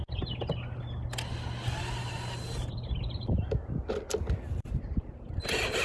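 Cordless drill running in two short bursts as it backs out screws from the top of a Jeep roll bar. The second burst, near the end, is the louder.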